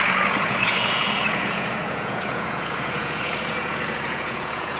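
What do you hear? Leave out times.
International Harvester 3588 2+2 tractor's turbocharged six-cylinder diesel driving past at a distance while pulling a planter folded for transport.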